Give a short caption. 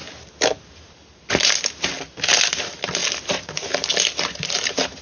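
Hands squeezing and kneading thick slime, giving rapid sticky crackles and pops as trapped air bursts. The pops come in clusters.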